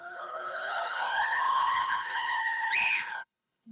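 A child's loud, long scream that rises in pitch at the start, holds steady with a brief sharper shriek near the end, and then cuts off abruptly.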